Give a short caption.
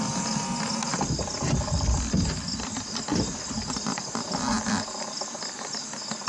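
Steady, high-pitched chorus of night insects trilling.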